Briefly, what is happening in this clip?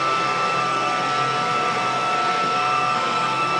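Steady whine and hum of a Pave Hawk helicopter's turbine power running, with several held tones.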